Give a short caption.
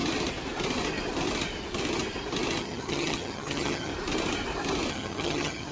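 Freight train of coal hoppers and gondolas rolling past at close range: a steady rumble of steel wheels on rail with evenly spaced clickety-clack as the car trucks cross the rail joints.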